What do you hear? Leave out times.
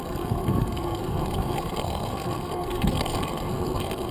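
Mountain bike rolling along a paved trail, heard through a handlebar-mounted GoPro Hero 2.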